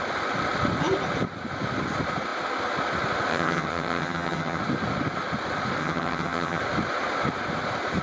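A steady mechanical hum.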